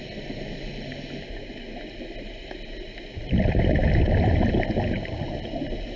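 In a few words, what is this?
scuba bubbles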